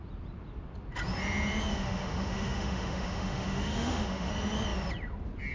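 Motors and propellers of a Cinelog35 cinewhoop FPV drone: a low rumble, then about a second in a loud, steady pitched whine comes in. It rises slightly in pitch near four seconds and cuts off abruptly about five seconds in.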